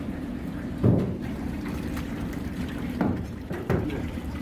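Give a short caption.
Water running steadily, as from a kitchen tap, with three sharp knocks.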